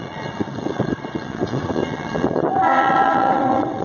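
Leslie air horn on CN 2187, a GE C40-8W locomotive leading a freight train, sounding one loud chord blast of several notes about three seconds in, held for about a second.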